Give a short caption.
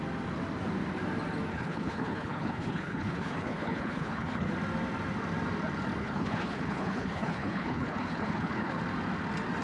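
Engines of vintage lorries and buses running, a steady mechanical din with people's voices mixed in.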